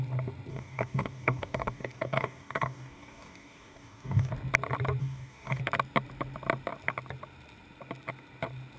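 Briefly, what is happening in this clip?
Muffled underwater recording through a GoPro's sealed housing on a deep-drop rig: irregular sharp clicks and knocks.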